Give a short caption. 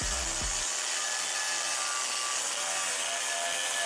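Cordless angle grinder with a wire wheel running steadily against welded sheet steel, scrubbing weld spatter off the MIG-welded seams.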